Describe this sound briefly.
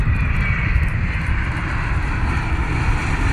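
Gulfstream business jet's twin rear-mounted turbofans passing low on landing.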